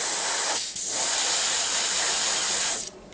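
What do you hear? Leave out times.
Airbrush spraying in short bursts of hiss as the trigger is pressed and released.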